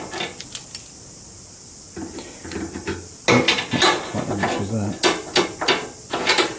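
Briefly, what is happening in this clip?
Mole grips (steel locking pliers) being handled and adjusted on a steel workbench and clamped onto a steel plate.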